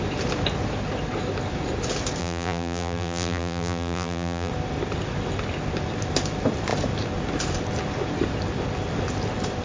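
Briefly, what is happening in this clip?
Eating sounds of a person eating fried fish and jollof rice by hand: scattered small clicks and smacks of chewing and fingers picking at the food.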